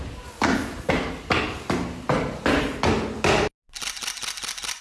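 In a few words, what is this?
footsteps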